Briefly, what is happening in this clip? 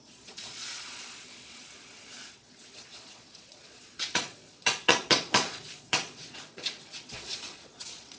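Wet cement mix poured from a metal pail and worked over a fresh concrete floor.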